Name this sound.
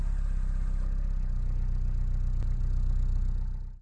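car engine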